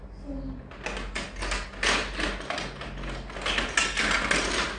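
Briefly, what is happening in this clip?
A young girl's voice in short stretches, between clicks and rattles of small plastic dolls and dollhouse pieces being handled.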